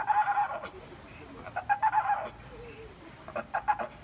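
Trained sea lion barking on the trainer's hand signal in a series of short, pitched calls, one about every two seconds.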